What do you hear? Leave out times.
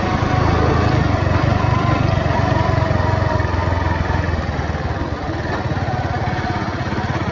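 Bajaj Boxer 100 cc motorcycle's single-cylinder engine running while riding, its pitch rising and falling with the throttle.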